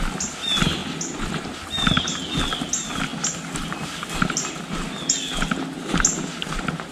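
Footsteps on a dirt trail, with birds calling: short high chips and a few falling whistled notes repeating throughout.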